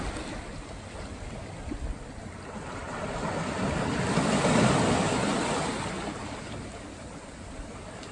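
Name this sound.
surf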